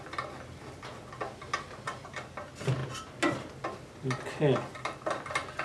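A hand screwdriver tightening a bolt into the metal table of a small lapidary trim saw: irregular light metallic clicks and scrapes.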